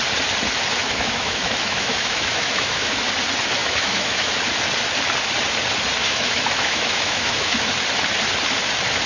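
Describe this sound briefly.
Small waterfall spilling down a rock face into a shallow pool: a steady rush of falling and running water.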